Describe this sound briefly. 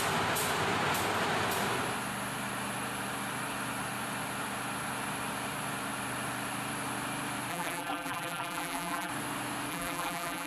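Diesel train engine running steadily, a low hum with a faint high whine.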